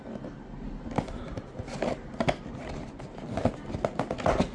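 Small cardboard box handled and turned over in the hands: scattered light taps, rubs and scrapes of fingers on card, the sharpest tap near the end.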